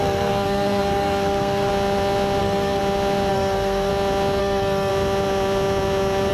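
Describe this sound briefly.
Radio-controlled model plane's motor and propeller running steadily, heard close up from a camera mounted on the plane, as a steady hum with several tones.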